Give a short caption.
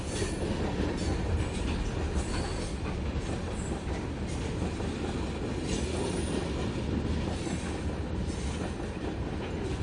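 Freight train of tank cars rolling past at speed: a steady rumble of steel wheels on rail, with frequent sharp clicks and clatter as the wheels cross rail joints.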